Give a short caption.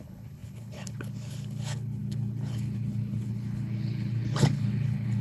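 A motor running with a steady low hum. A few sharp clicks and rustles sound on top of it.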